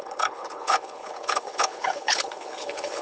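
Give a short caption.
Japanese pull saw cutting shallow lines into a small piece of walnut: irregular runs of short rasping strokes with pauses between them.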